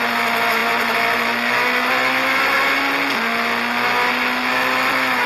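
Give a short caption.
Rally car engine heard from inside the cabin, running hard at high revs. The pitch dips briefly and recovers several times as the driver lifts off and changes gear, over steady tyre and road noise.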